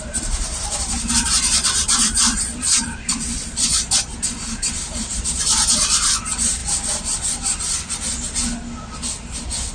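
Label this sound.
charcoal drawing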